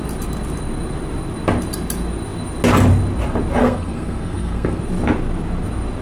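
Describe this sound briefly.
Kitchen items being handled and set down on a tabletop.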